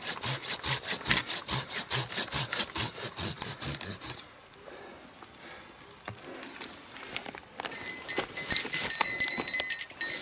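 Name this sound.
handsaw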